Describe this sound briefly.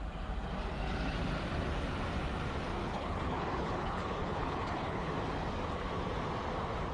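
Passenger train of blue coaches running through the station past the platform: a steady rushing rumble of wheels on rails.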